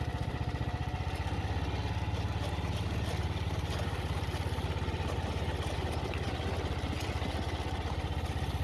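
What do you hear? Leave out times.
A small engine running steadily at a constant low speed, with an even low pulsing.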